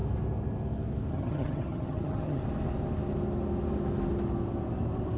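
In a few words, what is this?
bus engine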